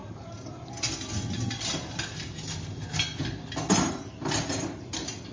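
Raw chicken pieces dropped by hand into water in a steel kadai, making irregular knocks and clatters against the pan that start about a second in.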